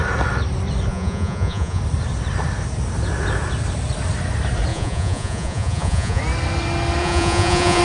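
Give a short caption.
Electric RC airplane flying, its brushless motor and 15x7 wooden prop making a whine that rises and falls in pitch as it passes.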